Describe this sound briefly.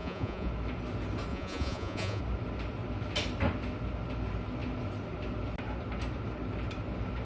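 Metal ladle and spoon clinking against a steel pot and a china bowl as soup is served, over a steady low hum.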